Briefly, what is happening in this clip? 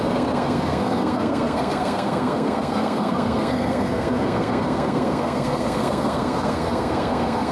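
Freight train's tank cars and covered hoppers rolling past: a steady rumble and clatter of steel wheels on the rails, with a steady low hum under it.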